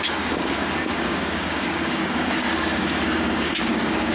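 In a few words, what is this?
vehicle engine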